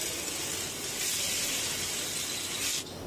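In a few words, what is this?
frying food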